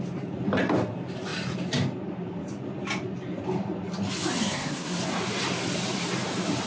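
A handheld shower head spraying water into a bathtub, the hiss of the spray starting about three and a half seconds in and running steadily. Before it, a few short knocks as the shower head is handled.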